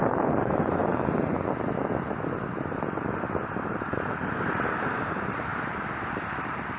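Steady road-traffic noise from cars and vans driving on a dual carriageway, mostly tyre and engine rush. It eases slightly over the seconds, with one vehicle swelling past about four and a half seconds in.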